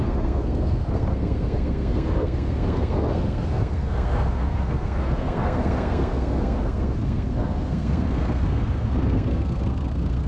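Steady wind noise on the microphone, with the engine noise of aircraft on the airfield mixed in.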